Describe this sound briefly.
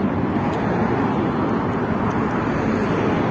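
Steady road traffic noise: a continuous, even hum of passing vehicles with no single event standing out.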